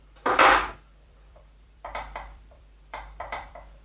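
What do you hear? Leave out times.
Short rustling, clicking handling noises from wiring and bending the branches of a small Ficus retusa bonsai by hand. There are four brief clusters.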